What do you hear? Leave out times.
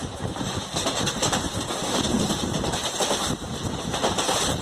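Indian Railways express coach running at over 100 km/h, its wheels clattering over rail joints in a steady, dense run of clicks with rushing noise, heard from the coach's doorway.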